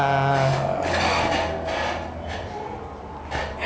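A man's voice holding one long, steady note that stops less than a second in, followed by quiet room noise with a few short knocks near the end.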